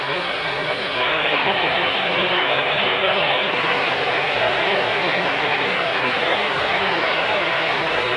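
Steady rushing noise inside an airliner's flight deck in cruise: airflow and ventilation hiss with no tones standing out. It gets a little louder about a second in.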